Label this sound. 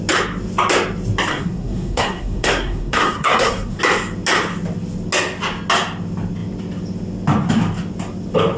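kitchen utensils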